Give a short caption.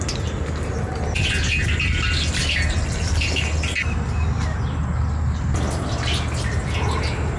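Hands scooping wet, marinated mutton into clay pots: scattered soft squelches and clicks.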